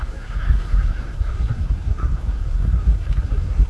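Outdoor ambience from an inflatable sea canoe on calm water: a low, uneven rumble with faint, scattered short chirps higher up.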